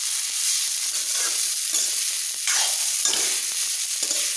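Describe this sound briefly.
Boiled noodles sizzling in hot oil in a metal wok while a metal spoon stirs and tosses them, scraping and knocking against the pan.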